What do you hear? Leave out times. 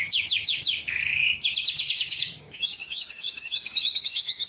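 White-rumped shama (murai batu) singing continuously: a fast, varied run of whistles, rapid trills and chattering notes.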